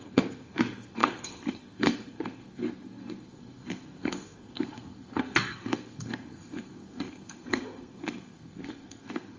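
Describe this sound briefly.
Close-up crunching as dry, chalky white lumps are bitten and chewed.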